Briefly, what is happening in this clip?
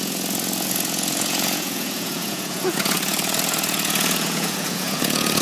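Racing lawn mower engine running through straight-piped car exhausts as the mower drives past and away, its note rising and falling with the throttle.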